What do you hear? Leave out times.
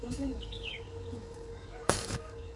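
Light scattered clicks and knocks of steel square tubing being handled.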